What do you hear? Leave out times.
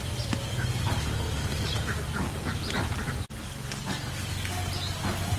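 Chickens and other birds calling in short chirps and clucks, scattered through, over a steady low rumble and a faint steady high tone.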